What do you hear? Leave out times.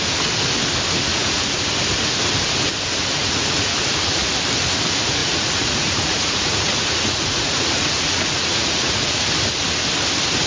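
Steady rain, a dense even hiss of countless drops with no single drop standing out and no let-up.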